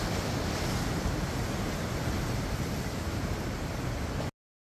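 Ocean surf washing in, with wind buffeting the microphone; the sound cuts off suddenly near the end.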